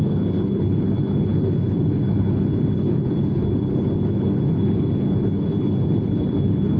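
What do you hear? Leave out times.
Turboprop airliner's engines and propellers heard inside the cabin in flight: a loud, steady drone with a thin, steady high whine above it.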